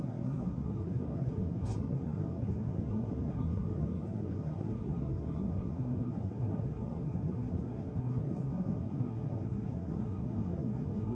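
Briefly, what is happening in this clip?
Jet airliner cabin noise on approach: a steady, even roar of engines and airflow with a constant thin whine above it.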